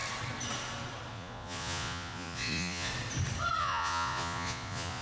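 Badminton doubles rally: several sharp racket hits on the shuttlecock, and a squeak of a sneaker on the court floor about three and a half seconds in.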